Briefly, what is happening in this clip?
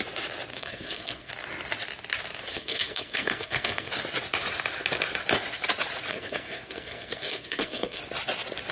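Cardboard phone-box packaging being handled and pulled apart: scattered faint crinkling, tearing and small clicks and taps.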